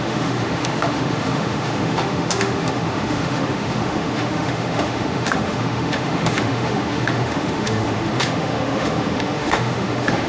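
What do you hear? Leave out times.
Chicken and pork pieces sizzling in a pot with a steady hiss, while a spoon stirs them, squishing the meat and giving scattered sharp clicks and knocks against the pot.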